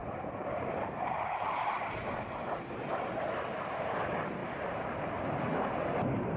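Military jet fighters flying past low, their jet engines making a loud, steady rushing noise that grows slightly louder and deeper toward the end.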